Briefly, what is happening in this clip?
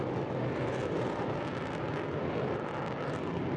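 Avro Vulcan bomber passing low overhead, the loud, steady jet noise of its four Rolls-Royce Olympus turbojets.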